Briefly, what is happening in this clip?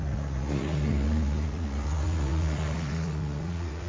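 A motor vehicle's engine and tyres passing by.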